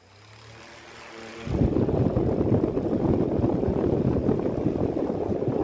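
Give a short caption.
Small DC motor with a red plastic fan blade, powered by a homemade 3-cell lithium battery pack, spins up with a faint hum.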